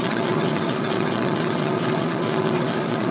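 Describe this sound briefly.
Drill press motor running steadily while a 7/8-inch Forstner bit is eased slowly down, shaving its way through a plastic pipe coupler.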